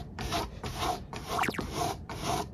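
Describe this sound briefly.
Cat scratching the cardboard of a box.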